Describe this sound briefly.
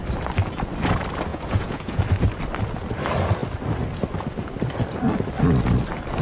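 Horses' hooves clip-clopping in a steady run of irregular hoof strikes as a mounted column rides past, over a crowd's ambient murmur, from a TV drama's soundtrack.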